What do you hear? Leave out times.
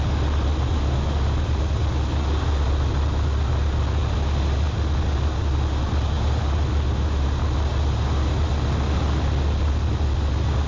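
Cessna 140A's piston engine and propeller running at a steady, unchanging drone, with a strong low hum under a broad rushing noise.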